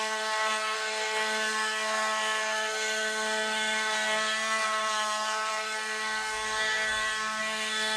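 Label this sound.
oscillating multi-tool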